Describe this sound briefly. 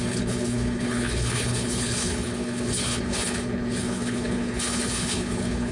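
Microwave oven running with a steady hum while a metal wire-mesh cage arcs inside it, giving off irregular crackling and buzzing bursts.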